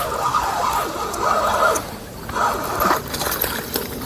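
Spinning reel being cranked in spells to reel in a hooked small pike, with a steady gear whir that stops briefly about two seconds in, and a single click about three seconds in.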